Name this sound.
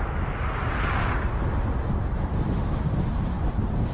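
siren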